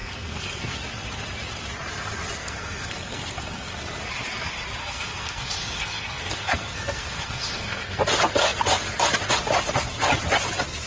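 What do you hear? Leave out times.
Food preparation on a wooden board: scattered sharp knocks of a cleaver chopping lamb and a knife cutting vegetables, over steady background noise.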